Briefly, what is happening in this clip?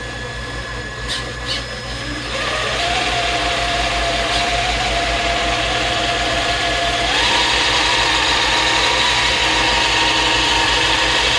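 Traxxas TRX4 crawler's electric motor and gearbox whining under load on a steep, slick quartz slope.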